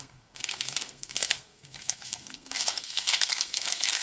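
Foil wrapper of a Panini Revolution basketball card pack crinkling as it is handled, in a dense run of irregular crackles that thickens in the second half.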